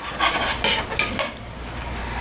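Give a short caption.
Large kitchen knife sawing through a burger on a plate, the blade scraping and clicking against the plate several times in quick succession.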